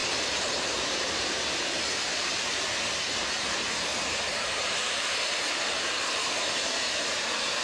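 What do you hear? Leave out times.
Steam locomotive 46233 Duchess of Sutherland, a four-cylinder LMS Coronation-class Pacific, hissing loudly with steam.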